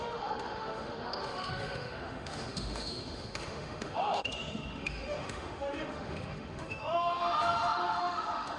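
Athletic shoes squeaking in short high chirps, and footsteps and light knocks on an indoor badminton court floor. Players' voices echo in the large hall.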